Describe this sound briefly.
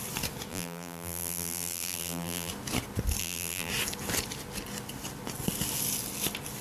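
Empty cardboard packing-tape core squeezed, crushed and torn apart by hand close to the microphone: dry crackling, crinkling and tearing in irregular bursts with sharp clicks.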